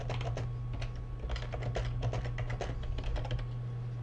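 Typing on a computer keyboard: a steady run of quick keystrokes over a low, steady background hum.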